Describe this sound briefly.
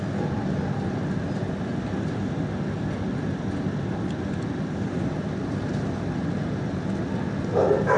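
Dogs barking in short bursts in a shelter kennel.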